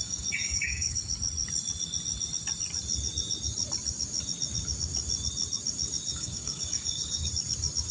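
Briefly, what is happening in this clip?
A chorus of insects chirring steadily in a continuous high-pitched pulsing trill, faint.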